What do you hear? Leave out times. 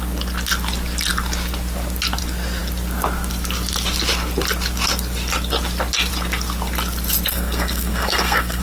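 Close-up mouth sounds of a person biting and chewing chicken wings, with irregular sharp crunchy clicks throughout, over a steady low hum.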